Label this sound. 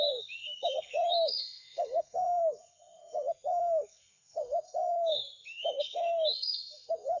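dove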